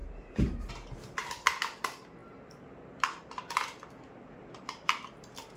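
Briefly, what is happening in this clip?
Plastic clicks and knocks of a toy drone's handheld remote controller being handled while battery cells are fitted into it.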